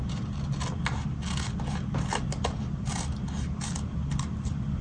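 Scissors snipping through a paper sticker along a dotted line, in a series of short, irregular cuts; the sharpest snip comes at the very end.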